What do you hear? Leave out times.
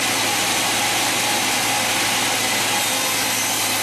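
Band sawmill blade ripping lengthwise through a squared block of very hard ironwood: a steady, loud sawing noise with a constant low hum under it.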